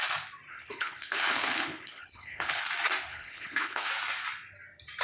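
Electric arc welding on steel: bursts of crackling sizzle, each about half a second long, starting and stopping every second or so, over a faint steady high whine.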